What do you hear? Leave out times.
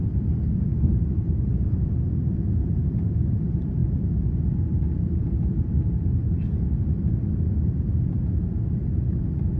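Steady low rumble inside the cabin of a Boeing 787-8 climbing after takeoff: its GE GEnx engines at climb power together with airflow over the fuselage.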